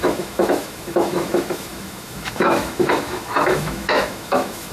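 Short metal knocks and clunks at uneven intervals, some with a brief ring, as a KYB gas-charged shock absorber is lowered through the upper control arm and into the shock tower of a 1966 Ford Mustang's front suspension; the loudest come about two and a half and four seconds in.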